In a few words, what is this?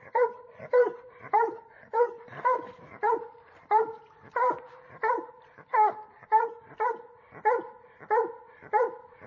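dog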